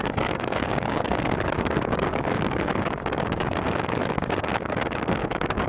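Wind rushing and buffeting over the microphone, held out the open window of a moving 1973 GMC pickup, over the truck's 307 V8 and road noise. The rush drops away sharply just before the end, leaving the steady engine.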